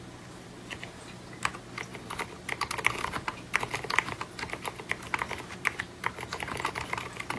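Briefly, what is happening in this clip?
Continuous typing on an Abko AR87 mechanical keyboard with fully lubed Aliaz switches: a quiet, fast run of key presses with a few brief pauses.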